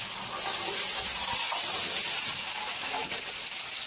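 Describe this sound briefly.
Soaked chickpeas frying in hot oil in a metal kadhai, sizzling steadily, with a metal slotted spoon scraping and knocking against the pan now and then as they are stirred.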